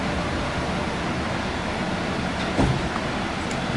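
Steady running rumble inside the cabin of the AirTrain JFK people-mover, with a single low thump about three seconds in.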